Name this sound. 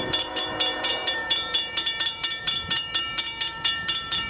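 crossing bell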